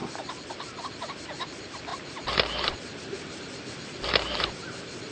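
Camera shutter clicks, heard twice about two seconds apart, each a quick double click.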